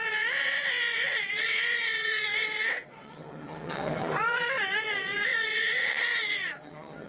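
A baby's voice in two long, high-pitched, wavering cries of about three seconds each, with a short gap between them.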